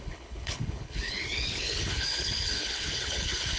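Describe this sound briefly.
Small electric motor of a mini turbo portable washing machine spinning its impeller.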